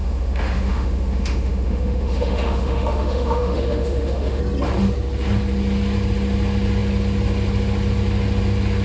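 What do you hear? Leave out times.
Fisher & Paykel WM1480P front-loading washing machine in its intermediate spin: the drum runs with a low hum and a steady whine.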